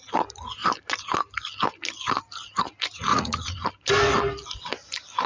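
Pieces of a broken clay saucer being chewed right at a lavalier microphone: rapid sharp crunches and crackles, with a longer grinding crunch about four seconds in.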